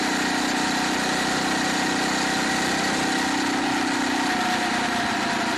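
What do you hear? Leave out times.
Phatmoto Rover motorized bicycle's small four-stroke engine running steadily while riding.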